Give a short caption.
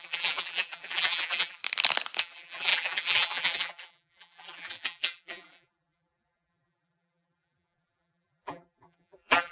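Soap wrappers being torn open and crinkled by hand, in irregular bursts.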